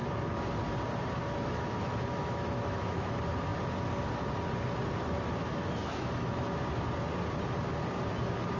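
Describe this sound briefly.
Textile dyeing machinery running with a loud, steady mechanical din and a constant hum, while fabric is wound off the machine over a winch reel. A few light clicks come through at scattered moments.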